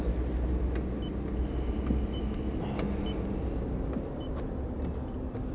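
Several short high beeps about a second apart from a paint thickness gauge, one for each reading taken on the car's body panels, with a few faint clicks. Behind them runs a steady low vehicle rumble.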